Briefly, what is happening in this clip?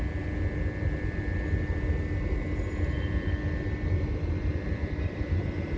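A TAF electric multiple unit (Ale 426) humming steadily.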